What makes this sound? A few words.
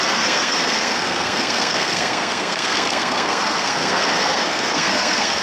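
sea waves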